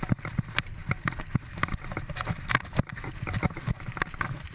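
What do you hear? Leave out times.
Mountain bike riding fast down a dirt trail: wind buffeting the microphone, tyre rumble, and a constant rattle of clicks and knocks from the bike over the bumps.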